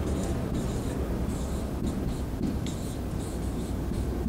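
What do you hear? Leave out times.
Marker writing on a whiteboard: faint scratching strokes with a few light taps of the tip against the board.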